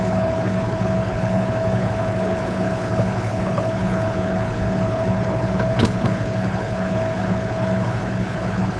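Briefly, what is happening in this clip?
Steady hum of running kitchen machinery.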